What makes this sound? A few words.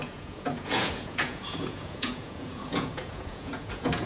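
metalwork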